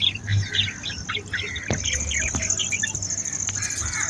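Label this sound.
bird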